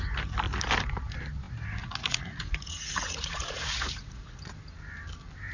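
Fishing reel being wound with rapid clicking. About three seconds in, a hooked catfish thrashes and splashes at the water's surface for about a second.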